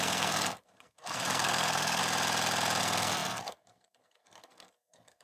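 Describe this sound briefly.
Domestic sewing machine with a walking foot stitching at a fast, steady speed.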